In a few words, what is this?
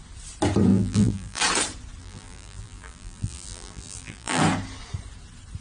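cat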